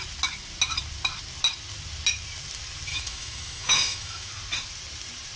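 Onions and green chillies frying in a pan with a faint sizzle, broken by a series of sharp taps of utensils against the pan as turmeric powder is added.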